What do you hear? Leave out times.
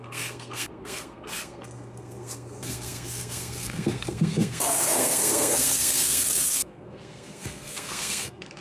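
Household cleaning sounds in quick succession.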